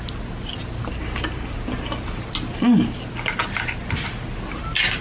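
Close mouth sounds of someone eating seafood: soft clicks and smacks of chewing, with a brief hummed 'mm' about three seconds in. A short rustle near the end as food is picked out of the bowl.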